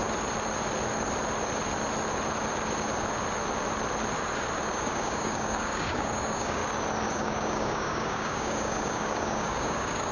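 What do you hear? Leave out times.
Skyhunter FPV plane in flight heard from its onboard camera: a steady rush of airflow and electric propeller noise, with a low hum and a thin high whine that wavers slightly.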